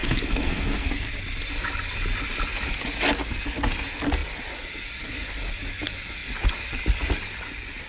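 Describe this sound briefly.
Mountain bike descending a dirt singletrack: tyres rolling over dirt with frequent short knocks and rattles of the bike over roots and rocks, rear freehub ratcheting, and wind rumble on the helmet-mounted camera microphone.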